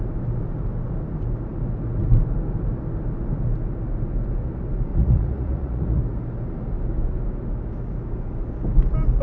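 A car driving at road speed, heard from inside the cabin: a steady low rumble of tyres and engine, with a couple of small bumps about two and five seconds in.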